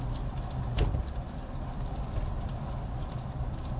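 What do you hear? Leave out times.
Wind rush on the microphone of a GoPro riding along with a road bike, mixed with passing road traffic.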